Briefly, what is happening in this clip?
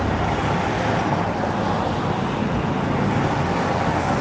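Steady rushing of wind outdoors, with a low hum underneath.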